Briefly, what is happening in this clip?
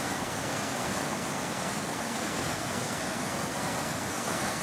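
Large waterfall in high flow after heavy rain, a loud, steady rush of falling water pouring into its plunge pool.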